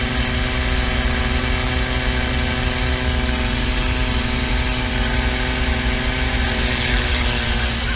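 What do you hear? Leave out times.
Light plane's piston engine and propeller droning steadily, heard from inside the cabin.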